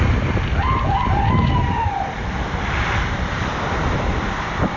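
Category 4 cyclone wind and driving rain, a loud steady rush with heavy wind buffeting on the microphone. A faint wavering high tone comes through briefly between about one and two and a half seconds in.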